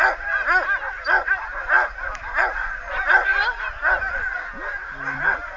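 Several sled dogs barking and yipping together in a steady din of short high barks, about two a second, overlapping one another: the excited clamour of a dog team eager to go before the sled leaves.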